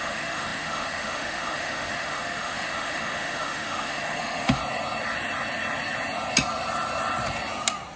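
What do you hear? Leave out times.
Electric heat gun blowing steadily while drying paint, with a few sharp clicks.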